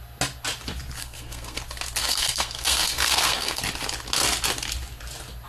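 A trading card pack wrapper being torn open and crinkled. It starts with a few light clicks of handling, swells into a loud crinkling rustle in the middle, and fades about four and a half seconds in.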